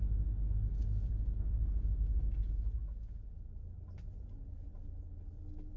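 Low rumble inside a car driving off a car ferry's deck and down onto the concrete landing ramp. It is loudest for the first three seconds, then eases to a steadier, lower run. A faint steady hum joins in near the end.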